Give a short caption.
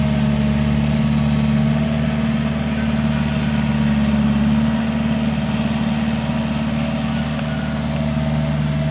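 Kubota L5018 tractor's diesel engine running steadily while it drives a rear rotary tiller through paddy soil.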